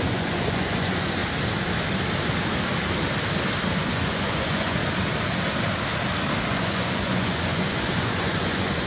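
Steady rush of white water from a small waterfall on a river, loud enough to drown out a voice.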